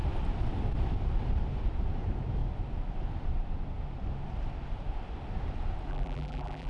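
Strong wind buffeting the microphone over breaking surf, with a motor yacht running hard through the waves.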